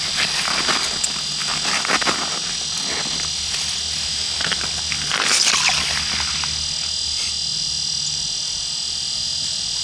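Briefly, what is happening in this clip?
Intermittent rustling and scraping of fishing line, rod and a fish being handled by hand.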